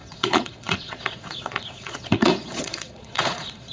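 A plastic bucket lid being handled and pressed back onto a plastic pail: a string of sharp plastic clicks and knocks, the loudest about two and a half seconds in, with some rustling.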